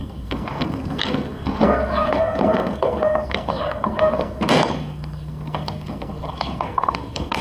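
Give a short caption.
Empty plastic bottles on a rod in a wooden treat-dispenser being bashed and spun by a dog's nose and paws: irregular hollow knocks and clatters, with three short stretches of a higher-pitched wavering squeak.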